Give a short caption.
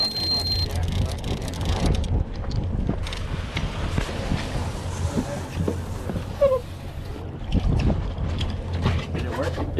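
Boat's outboard engines idling with a low steady hum under wind on the microphone.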